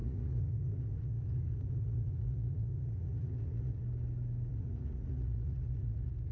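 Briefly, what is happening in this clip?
Turboprop airliner's engines and propellers heard from inside the cabin.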